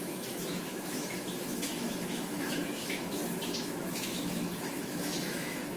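Steady background noise with scattered faint ticks, and a sharper knock near the end.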